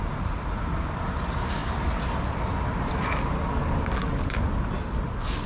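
Steady low outdoor background rumble, with a few faint sharp clicks a little over three and a half seconds in.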